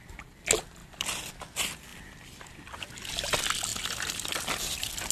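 A few short sharp sounds, the loudest about half a second in, then water streaming and dripping out of a soaked cloth fish bag lifted from a pond and splashing into the shallows, starting about three seconds in.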